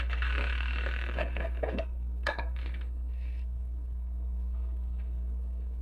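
A glass salt jar being handled and opened: a scraping rasp from about one to nearly two seconds in, then a sharp clink, with a few lighter taps after, over a steady low hum.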